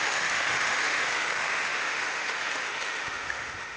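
An audience clapping together, the applause slowly fading away.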